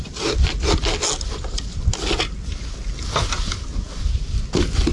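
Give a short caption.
Wooden-framed bow saw cutting through a log in quick, even back-and-forth rasping strokes.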